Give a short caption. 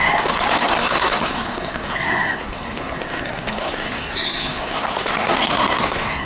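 Mallards and ducklings on a pond.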